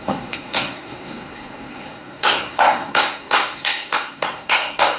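Powder-covered hands clapping together to knock off the dry bath-bomb mix of baking soda, citric acid and cornstarch. A few soft pats come first, then from about halfway a quick run of sharp claps, about three a second.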